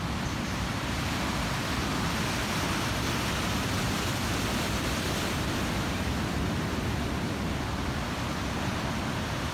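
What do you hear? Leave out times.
Ocean surf breaking and washing over rocks below a cliff.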